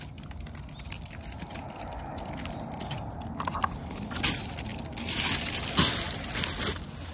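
Cats crunching dry kibble: a run of small crisp crunches, with rustling near the middle and toward the end as a cat brushes close past the microphone.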